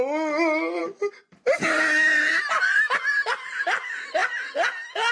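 A person laughing: a warbling laugh for about a second and a half, then after a short break a loud shriek that runs into a string of high, rising laugh calls, about three a second.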